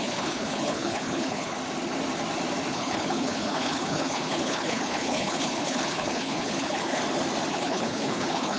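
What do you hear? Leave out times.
Walk-behind, engine-driven surface grinder running steadily, its grinding head working leftover asphalt off a concrete bridge deck.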